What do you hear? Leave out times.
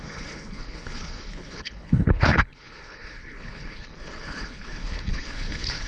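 Shorebreak waves and whitewater splashing and churning around a bodyboard at water level, with about four louder rushes of breaking foam washing over the camera.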